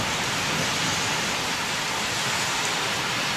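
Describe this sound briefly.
Steady rain during a thunderstorm.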